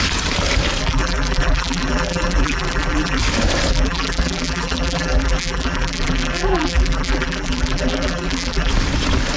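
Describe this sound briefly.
Mountain bike rolling along a stony dirt track.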